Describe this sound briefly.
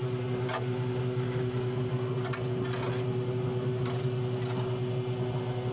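Scattered scrapes and knocks of a metal sheet working wet sludge in a manhole.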